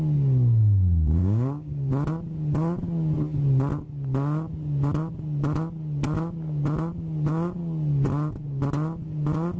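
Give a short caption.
Citroën Saxo VTS four-cylinder engine held at about 3,800 to 4,000 rpm by the throttle alone, breathing through a BMC induction kit and a 2-inch Supersprint straight-through exhaust.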